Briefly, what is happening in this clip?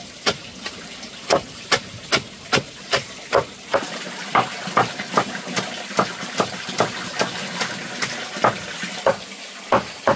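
A large knife chopping bundles of leafy greens against a wooden block.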